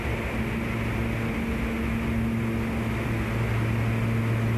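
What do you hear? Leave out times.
Steady low electrical hum over a constant rushing noise in a New York City subway station.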